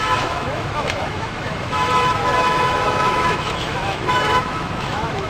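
Vehicle horns honking in street traffic: a short honk, then a long one lasting about a second and a half, then a brief toot near the end, over the steady noise of passing traffic.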